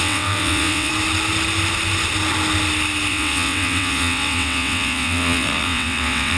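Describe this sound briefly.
2011 Suzuki GSX-R's inline-four engine running at highway cruising speed.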